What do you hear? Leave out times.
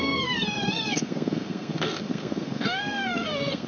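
Five-day-old kitten meowing: a string of about five high, arching calls.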